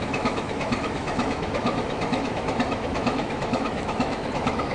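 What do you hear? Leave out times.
Atlas-Imperial four-cylinder slow-speed diesel of a steam-era tug running at a steady, even rhythmic beat as the boat moves slowly under way.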